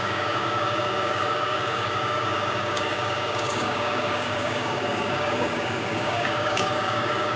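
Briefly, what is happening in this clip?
Workshop machinery running with a steady hum made of several held tones, with a few light clicks.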